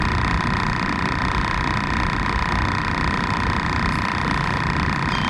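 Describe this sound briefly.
Steady hiss of wind over the microphone and the open water.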